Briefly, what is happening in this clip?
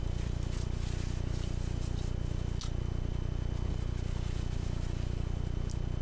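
Eating sounds: a few sharp mouth clicks as food is bitten and chewed, over a steady low hum.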